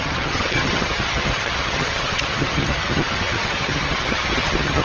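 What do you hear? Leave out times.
Wood campfire crackling with scattered sharp pops.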